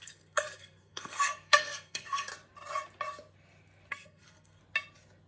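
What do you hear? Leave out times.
A wooden spoon scraping and knocking cooked cubed meat out of a pot into a ceramic baking dish: irregular taps and scrapes.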